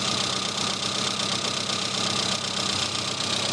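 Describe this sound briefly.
Classic Mini's four-cylinder A-series engine idling steadily while its carburettor idle mixture screw is being set.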